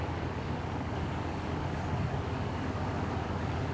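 Inland cargo barge's diesel engine running with a steady low drone as the vessel passes.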